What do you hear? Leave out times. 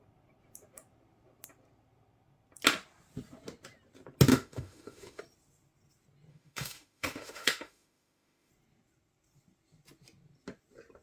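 RAM sticks being pulled from and pushed into a desktop motherboard's memory slots, with about seven sharp plastic clicks and snaps from the slots' retaining clips and quieter handling noise between them.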